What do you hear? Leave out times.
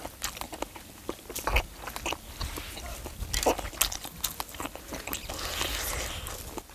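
Close-miked eating sounds: people chewing fish cake skewers and sipping hot broth, with many small wet smacks and clicks.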